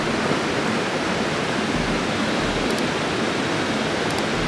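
A steady, even rushing hiss with no rise or fall, with a couple of faint high ticks about three and four and a half seconds in.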